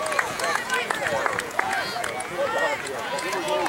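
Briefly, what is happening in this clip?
Several voices of soccer players and sideline spectators shouting and calling over one another across the field.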